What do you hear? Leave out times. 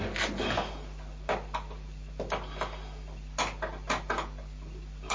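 Scattered light clicks and taps of a screwdriver and hands on the plastic control panel of a gas boiler.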